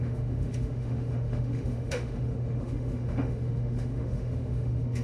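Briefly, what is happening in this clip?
Steady low hum, like a running kitchen appliance, with a faint steady tone above it and a few scattered light clicks and knocks.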